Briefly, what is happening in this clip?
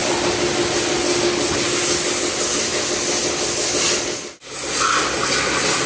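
Pressure washer spraying water onto a motorcycle.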